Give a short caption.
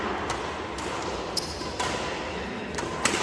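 Badminton rackets striking a shuttlecock in a doubles rally.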